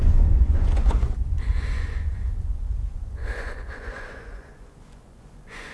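A woman breathing in fear: three breaths about two seconds apart. Under them a deep low rumble fades away over the first few seconds.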